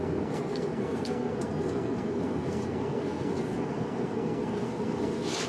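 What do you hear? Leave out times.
Passenger train's running noise heard from inside the carriage by the doors.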